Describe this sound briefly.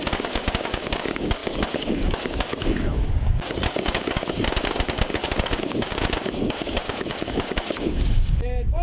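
Several rifles firing on a firing line, shots from different shooters overlapping.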